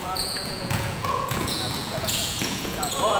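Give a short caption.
Basketball bouncing and knocking on an indoor court during play.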